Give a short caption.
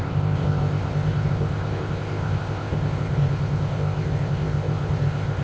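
Aquarium equipment running: a steady low hum over an even hiss of air bubbling in the tank.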